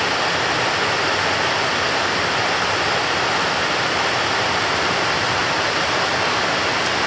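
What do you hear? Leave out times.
A steady, even rushing noise with nothing standing out from it and no change in level.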